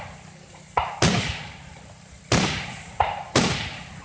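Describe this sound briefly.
Aerial firework shells bursting overhead: about a dozen sharp booms at uneven intervals, some in quick pairs, each trailing off in an echo.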